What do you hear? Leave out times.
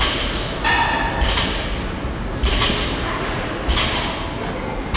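Loaded barbells with black rubber plates being set down on a rubber gym floor between fast deadlift reps.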